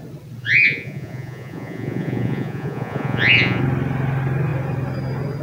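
Two short, sharp rising chirps from a caged lutino rosy-faced lovebird, about two and a half seconds apart. A low steady hum builds underneath from about one and a half seconds in.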